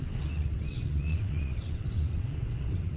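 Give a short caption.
Small birds chirping on and off, short high calls scattered throughout, over a steady low outdoor rumble.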